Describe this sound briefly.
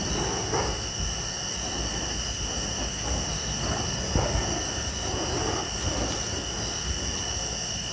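Night insect chorus: crickets chirring steadily in a high, even drone, with a few brief soft noises scattered through it.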